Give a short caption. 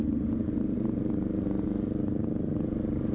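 Loud motorcycle engine under way, its pitch rising and falling with throttle and gear changes, over a low rumble of road and wind noise.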